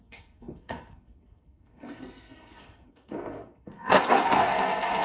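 A few faint clicks, then about four seconds in a Thermomix starts suddenly at high speed, its blade chopping fresh parsley and garlic cloves with a loud, steady whirr.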